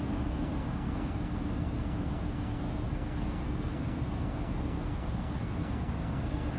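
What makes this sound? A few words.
ferry engine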